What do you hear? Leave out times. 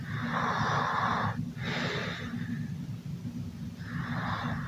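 Heavy, noisy breathing.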